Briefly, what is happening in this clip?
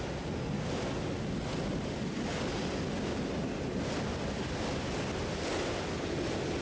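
Freight train cars rolling past at close range: a loud, steady rumble of steel wheels on rail with repeated clicking.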